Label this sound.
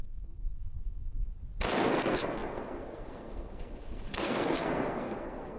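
rifle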